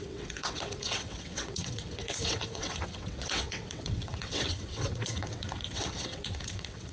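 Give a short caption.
Clear slime, tinted red, being squeezed and kneaded by hand: sticky squishing with sharp pops and clicks.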